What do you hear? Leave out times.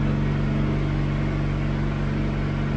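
A steady low hum from a motor running at constant speed, with a few faint ticks.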